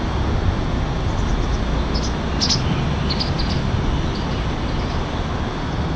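City street ambience: a steady low rumble of distant traffic, with a few brief high chirps about halfway through.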